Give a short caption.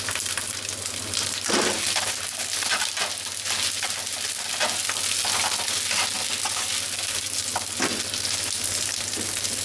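Atsuage (thick fried tofu) cubes sizzling and crackling steadily in hot oil in a frying pan. A few soft knocks come as the pieces are turned with cooking chopsticks.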